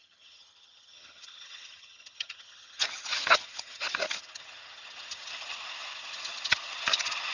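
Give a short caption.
Skis running over packed snow, heard through an action camera's housing. Scattered scrapes and crackles come first.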